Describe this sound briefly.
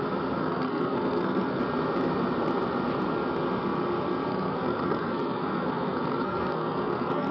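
Heatstar 125,000 BTU kerosene forced-air torpedo heater running steadily: its fan motor and air compressor hum under the rush of the burner flame. The heater is firing properly after its repair.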